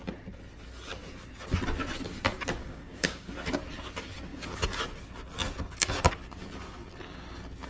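Cardboard boxes being handled and shifted: continuous rubbing and scraping of cardboard against cardboard and cloth, with a few sharp knocks and clicks, the clearest about three and six seconds in.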